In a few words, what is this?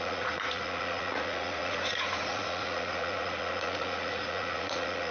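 metal shaper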